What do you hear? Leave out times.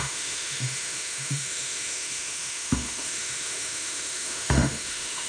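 Water running from a tap into a sink.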